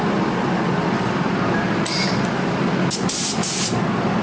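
Gravity-feed paint spray gun on a compressed-air line, triggered in two short hissing blasts of air and paint about three seconds in, the start of the second coat, after a sharp click about two seconds in. A steady low hum runs underneath.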